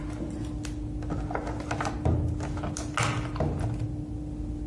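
Light clicks and taps of small accessories being handled and lifted out of a plastic box insert, a cluster of sharp ticks with the loudest about three seconds in.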